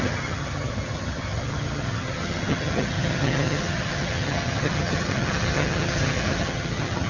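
Jeep Wrangler engine running at low crawling speed as it climbs over a rock ledge, growing louder about three seconds in, with a few light knocks.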